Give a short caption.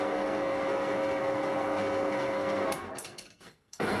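Metal lathe cutting a steel tube.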